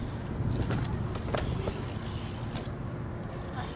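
BMX bike tyres rolling over concrete, with a sharp click about one and a half seconds in.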